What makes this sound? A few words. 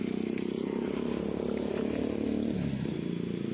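motorcycle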